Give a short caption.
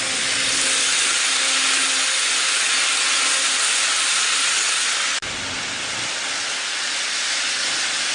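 Model W7/E7 series Shinkansen train running on a layout's viaduct track: a steady rolling hiss of wheels on rail with a faint motor hum.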